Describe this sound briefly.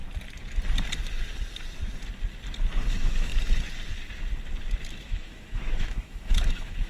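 Mountain bike riding fast down a dirt and gravel trail: tyres rolling over the ground, with the bike knocking and rattling over bumps. Wind buffets the microphone throughout.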